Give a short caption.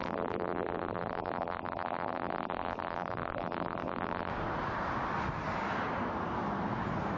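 Motorway traffic.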